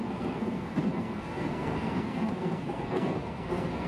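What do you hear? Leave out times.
A Shin-Keisei 8800 series electric train running along the line, heard from inside the driver's cab. There is a steady running hum, and the wheels click over the rail joints.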